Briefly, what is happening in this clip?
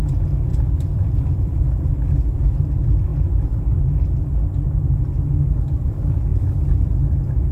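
A car driving at low speed, heard from inside the cabin: a steady low rumble of road and engine noise.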